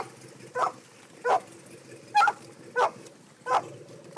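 A dog barking repeatedly and evenly, seven sharp barks at about one and a half per second.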